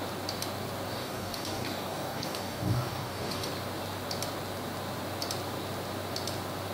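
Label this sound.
computer mouse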